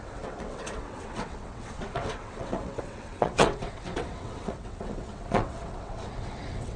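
A plastic headlamp assembly being worked free of a 2002–2005 Dodge Ram's front end: scattered plastic knocks, scrapes and rattles. The loudest are a pair of knocks about three and a half seconds in and another a couple of seconds later.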